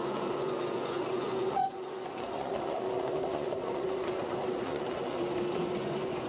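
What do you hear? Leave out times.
A 7¼-inch gauge miniature mining locomotive running, heard from its cab: a steady drone of motor and wheels on the rails with a constant hum.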